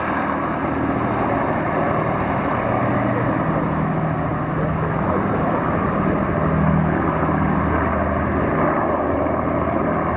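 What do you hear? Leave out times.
Avro Lancaster B1's four Merlin piston engines roaring as the bomber flies past low overhead.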